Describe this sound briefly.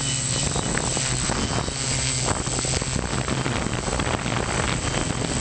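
A model hexacopter's electric motors and propellers whirring in flight, heard close up from its onboard camera.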